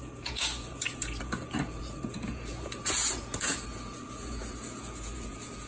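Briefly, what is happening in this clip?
Spice jars and shakers being handled on a kitchen counter.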